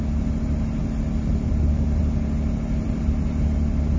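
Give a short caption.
Boat diesel engine running steadily under load while towing.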